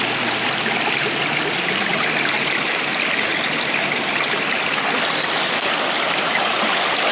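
Shallow stream running over rocks and pebbles: a steady babble of flowing water.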